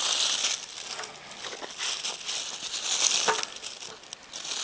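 Plastic bag crinkling and rustling in short, uneven spells as it is handled, being readied for coating fish in flour.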